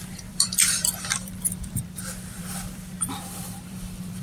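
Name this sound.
room tone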